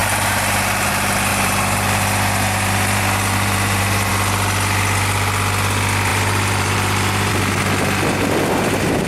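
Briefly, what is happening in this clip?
Farm tractor engine running at a slow, even speed as the tractor pulls a hay wagon past, a steady low hum that grows a little louder as it draws level.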